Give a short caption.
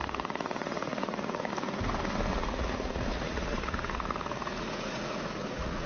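Firefighting helicopter hovering low over water, its rotor and turbine engine running steadily with a fast, even rotor chop.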